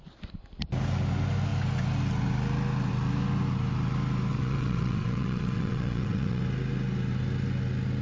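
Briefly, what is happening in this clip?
Toro zero-turn ride-on mower running steadily at working speed while its deck blades cut grass.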